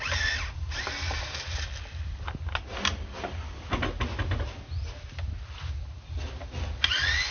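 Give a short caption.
A power drill-driver runs in several short bursts, each one spinning up with a rising whine. A steady low rumble lies underneath.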